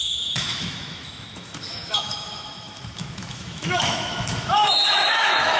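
Indoor volleyball rally: a brief high-pitched tone at the start, then the sharp smack of the serve about half a second in, followed by scattered hits and sneaker squeaks on the court. From about four seconds in, players shout and the crowd cheers loudly as the point ends.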